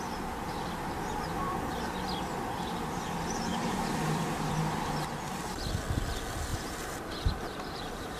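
Steady outdoor background rumble with faint, short high bird chirps scattered through it. A few low knocks come about five and a half to seven and a half seconds in, as the camera is swung away in a pan.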